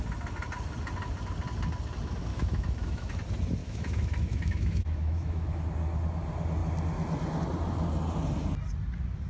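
Classic cars driving past one after another, a steady low engine and exhaust rumble throughout. The sound changes abruptly about four and a half seconds in and again near the end.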